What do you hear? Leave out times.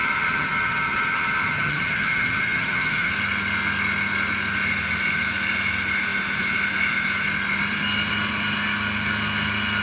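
RC airplane outrunner motor spinning a rotor in a battery-charging rig, running steadily: an even electric whine of several high tones over a low hum.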